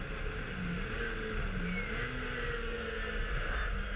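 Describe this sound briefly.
A racing MG Midget Mk1's BMC A-series four-cylinder engine heard from on board, running hard under load with a rush of wind. Its pitch rises and falls as the car accelerates and lifts through the corners.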